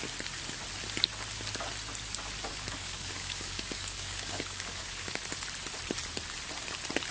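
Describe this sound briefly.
Steady rain falling, many separate drops ticking sharply over an even hiss, with a faint low rumble that comes and goes underneath.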